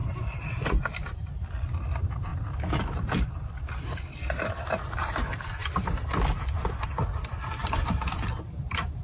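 The plastic tender body of a G-scale model locomotive being handled and lifted off its frame: scattered light clicks, knocks and scrapes of plastic parts and wires, with a louder knock about two-thirds of the way through.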